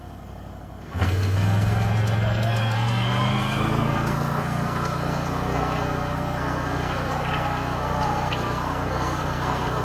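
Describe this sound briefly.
Can-Am Outlander XMR 650 ATV's V-twin engine running at a low steady speed.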